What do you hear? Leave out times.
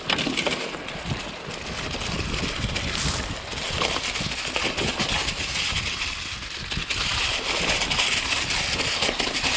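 Mountain bike riding down a rough dirt singletrack: a steady rush of tyres rolling over dirt and rock, with scattered knocks and rattles from the bike over bumps.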